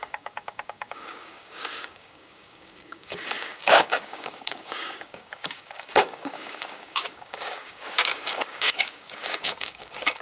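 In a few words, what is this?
angle grinder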